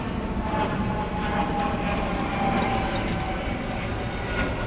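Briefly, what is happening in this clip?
Golf cart driving: steady motor and wheel noise with a faint whine that drifts slightly in pitch.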